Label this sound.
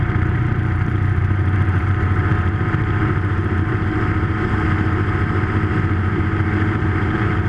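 aircraft engine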